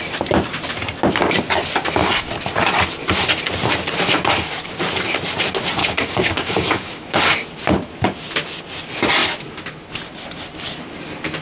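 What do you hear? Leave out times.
Bread dough being worked by hand: kneaded in an enamel bowl, cut with a knife on a wooden board and pressed flat on the floured board, giving soft rubbing and slapping with scattered irregular knocks on wood.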